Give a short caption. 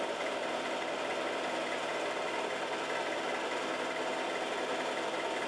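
Film projector running: a steady mechanical whir and clatter of the motor and film transport, with a constant hum made of several steady tones.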